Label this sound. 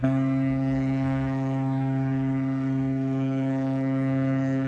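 ship horn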